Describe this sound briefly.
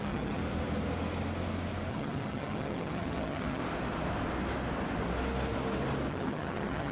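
Road traffic noise.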